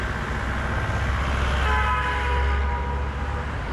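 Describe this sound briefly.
Road traffic.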